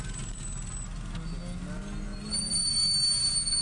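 Street traffic rumble, with a steady high-pitched squeal starting about halfway through.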